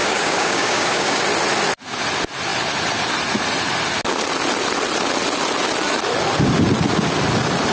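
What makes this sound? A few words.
rain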